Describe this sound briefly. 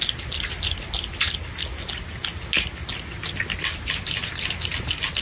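A cat chewing and licking wet canned sardine food off a paper plate: faint, irregular wet clicks and smacks, with a few sharper ones.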